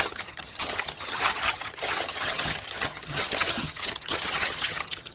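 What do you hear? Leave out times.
Clear plastic bag of small diamond-painting drill packets crinkling and crackling as it is folded over and pressed flat by hand.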